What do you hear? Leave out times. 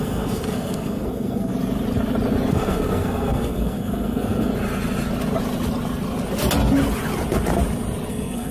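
A vehicle engine idles with a steady low hum.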